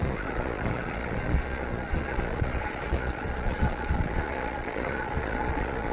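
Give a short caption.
Wind buffeting the microphone over the rumble and rattle of mountain-bike tyres on a rough stony track, with a faint steady whine from the e-bike's motor.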